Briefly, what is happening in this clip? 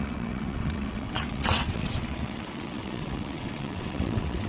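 A car engine idles steadily while its tyre rolls slowly over small objects, crushing them.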